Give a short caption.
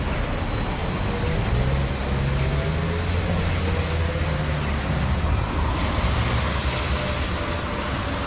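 Street traffic on wet pavement: an electric trolleybus pulls away with a thin motor whine that slowly falls in pitch, over a low rumble.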